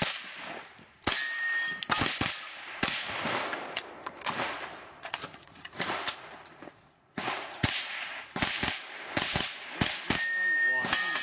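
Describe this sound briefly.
GSG-5 .22 LR rifle fired in quick strings of shots, with steel plate targets clanging and ringing as they are hit.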